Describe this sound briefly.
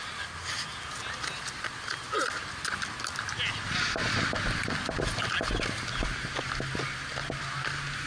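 A body-worn action camera's microphone picks up rustling and a run of short knocks and clicks as it moves against clothing.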